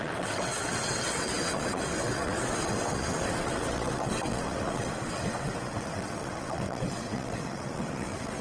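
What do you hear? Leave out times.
Trains rolling on rails. In the first part a Tobu 50000 series electric train passes with short high-pitched wheel squeals. Later a louder, closer passage with the rapid clatter of wheels over rail joints.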